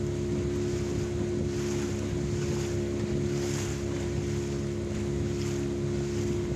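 Small fishing boat's engine running at a steady speed, with water rushing and splashing along the hull and wind buffeting the microphone.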